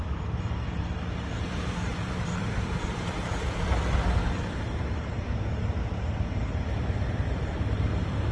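Vehicle engine idling: a steady low rumble, with a low hum that stops about halfway through.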